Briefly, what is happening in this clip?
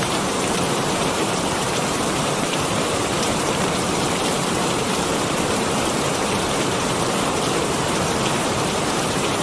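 Steady rain falling, an even hiss of drops.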